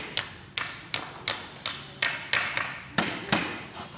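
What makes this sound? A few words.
hammer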